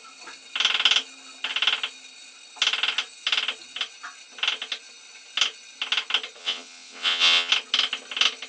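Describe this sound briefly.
Kitchen knife chopping on a wooden cutting board.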